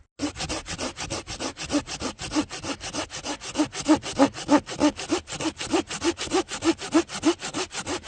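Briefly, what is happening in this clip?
A few separate knocks of a digging tool striking root-filled forest soil.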